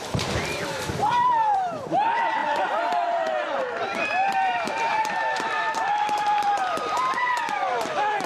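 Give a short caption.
Off-road buggy's engine revving hard on a steep rock climb, its pitch swinging up and down.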